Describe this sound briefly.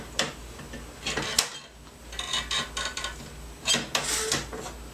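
Scattered sharp clicks and knocks of metal and plastic as a MEC 600 Jr shotshell reloading press and plastic shotgun hulls are handled.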